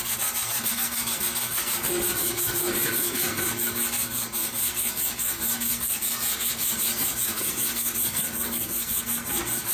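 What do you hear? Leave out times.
Hard sanding block with sandpaper being rubbed by hand over metal glaze putty on a primed steel motorcycle fuel tank.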